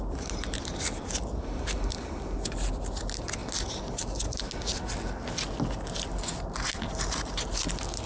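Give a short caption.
Hands sorting through a Yamaha Banshee wiring harness: a steady run of small clicks, crackles and rustles from the wires and their tape being handled.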